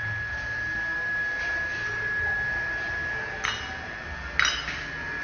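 Foundry workshop noise: a steady high-pitched whine held throughout over a low rumble, with a few sharp metallic clinks about three and four seconds in.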